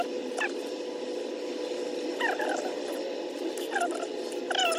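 Short, high squeaky animal calls, each falling in pitch, come about six times over a steady low hum.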